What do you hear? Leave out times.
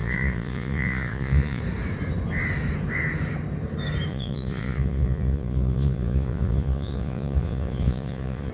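Crows cawing repeatedly.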